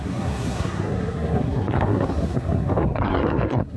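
Wind buffeting the phone's microphone from a moving vehicle, over a loud, steady rumble of road and engine noise; the gusts come thicker and harder from about two seconds in, and ease briefly just before the end.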